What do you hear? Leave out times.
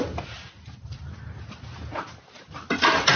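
Intermittent scraping, rubbing and clicks of hand work on a band saw's blade and guides during setup.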